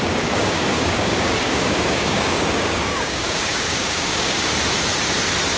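Rushing water of Asik-Asik Falls, many thin falls spilling down a cliff face into river rapids below, as a steady noise of water. About three seconds in it changes to a thinner, higher hiss.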